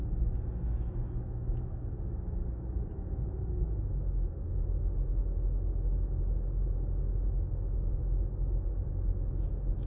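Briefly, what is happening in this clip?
Vehicle engine and tyre noise heard from inside the cabin while driving: a steady low rumble.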